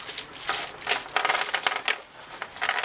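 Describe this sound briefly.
Dozens of small black cylindrical lottery tokens clattering against each other and the wooden table as they are poured out of a cloth bag, coming in several surges of dense clicking.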